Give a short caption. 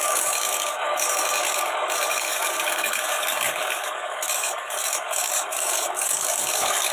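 A scrap sickle blade used as a turning tool cutting into a log spinning on a homemade belt-driven wood lathe: a steady, loud, rough scraping hiss of the wood being cut, with the lathe running underneath.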